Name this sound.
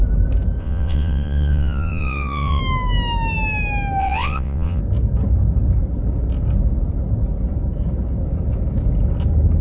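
siren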